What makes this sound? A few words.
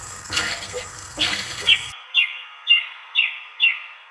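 birds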